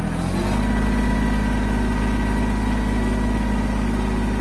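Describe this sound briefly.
Mahindra 1626 compact tractor's three-cylinder diesel engine running at idle.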